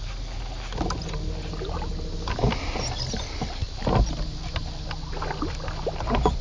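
Scattered knocks and clicks of handling on a fishing boat's deck, over a low steady hum.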